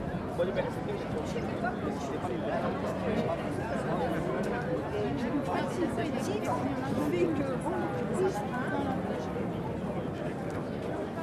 Outdoor maket of Saint Aubin
Dan Rob captation : 18 04 2021